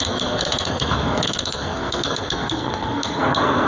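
Volume-setting knob of a Labtex 10–100 µl adjustable micropipette being turned, its detent ratchet giving runs of small quick clicks as the volume is set to 50 µl.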